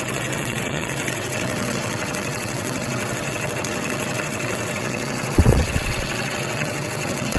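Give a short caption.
Vertical milling machine running a roughing end mill along the side of a metal block: a steady motor and cutting drone with a low hum, the cutter dull and leaving a heavy burr.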